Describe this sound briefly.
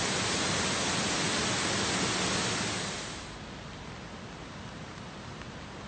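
Water pouring over a low weir.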